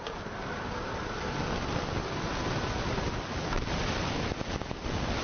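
Steady rushing noise of wind and roadside traffic, which drops away sharply near the end.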